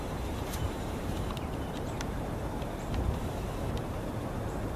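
Wind buffeting the microphone: a steady low rumble, with a few faint clicks scattered through it.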